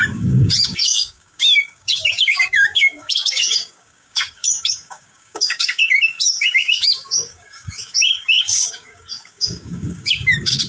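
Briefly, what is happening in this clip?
Cucak ijo (greater green leafbird) singing vigorously: rapid, varied chirps, whistles and squawky notes in phrases broken by short pauses.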